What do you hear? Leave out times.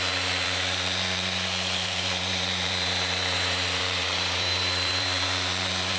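Handheld power polisher with an orange foam pad running steadily against a truck's side window glass, buffing off hard water spots.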